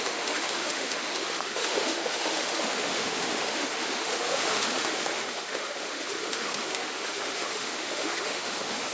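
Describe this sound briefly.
Stream water running steadily over rocks.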